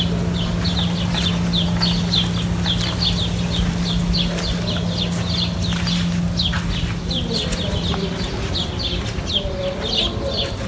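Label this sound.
animal chorus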